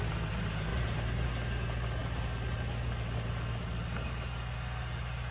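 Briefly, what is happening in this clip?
Heavy diesel engine of a dump truck or bulldozer running steadily.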